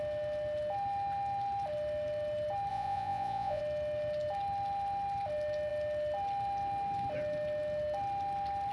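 Railway level-crossing warning alarm sounding its two-tone signal, a higher and a lower tone alternating, each held just under a second, warning of an approaching train. Steady rain hisses underneath.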